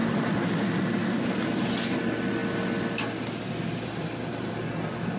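Steady mechanical hum of a powered-up Okuma & Howa Millac 438V CNC vertical machining center standing idle, its axes not moving. A sharp click at the very start as a hand knocks the machine's sheet-metal cover.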